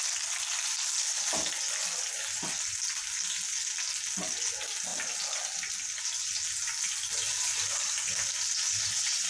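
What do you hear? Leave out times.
Mushroom pakodas deep-frying in hot oil in a kadai: a steady sizzle and crackle, with a few short knocks of a metal slotted spoon against the pan as they are turned.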